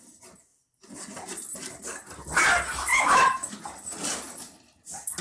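Dogs playing: a boxer and a small puppy barking in bursts, loudest from about two and a half to three and a half seconds in.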